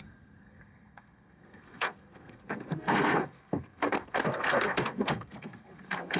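Gilthead sea bream lifted by hand into a small boat and thrashing on the floor: a rapid, irregular run of sharp slaps and knocks, starting about one and a half seconds in.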